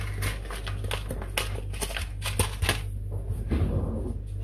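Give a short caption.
Hands handling biodegradable fibre seed pots and compost.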